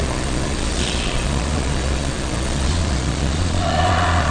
Soundscapes > Indoors
AMBRoom Residential building staircase room tone FK Local
Recording done in a residential building staircase done on a Sunday evening.
residential, staircase, stairway